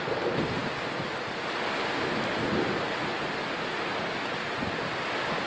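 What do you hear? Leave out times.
Heavy rain pouring in a windy storm, a steady dense hiss with uneven gusts of wind buffeting underneath.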